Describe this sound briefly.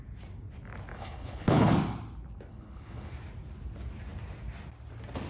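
Heavy thuds of bodies and hands hitting tatami mats as aikido pins and falls are worked.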